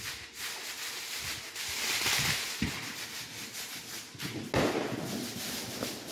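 Fireworks going off: a steady hissing crackle with a faint pop, then one sharp bang a little before five seconds in, the loudest sound.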